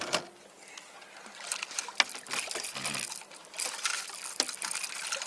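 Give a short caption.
Scattered knocks and clatter of fishing gear and the landing net against the boat as a hooked catfish is netted.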